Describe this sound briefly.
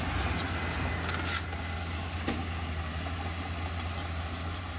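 Komatsu D31P bulldozer's diesel engine working under load, its note swelling and easing as it pushes.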